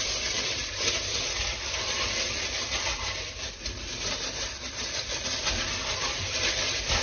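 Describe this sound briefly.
Raw chicken pieces rubbed and squished by hands in thin plastic gloves in a glass bowl of vinegar water, giving steady wet crackling and sloshing.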